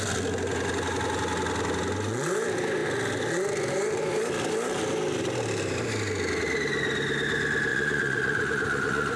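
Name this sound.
car engine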